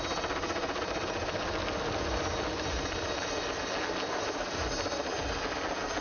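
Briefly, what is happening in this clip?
Helicopter flying overhead with a tower section slung on a long line beneath it, its rotor and engine running steadily with uneven low thudding from the rotor.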